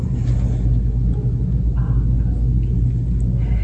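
Room tone: a steady low hum, with a few faint soft rustles.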